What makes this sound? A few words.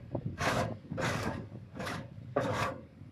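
shovel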